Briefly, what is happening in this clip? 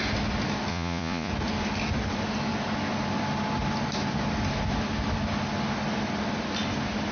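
Chopsticks and spoons clicking against ceramic plates and bowls during a meal. There are scattered sharp clinks.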